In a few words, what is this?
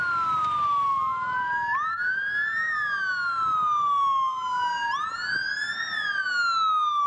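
siren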